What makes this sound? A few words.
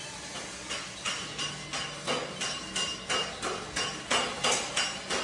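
hammer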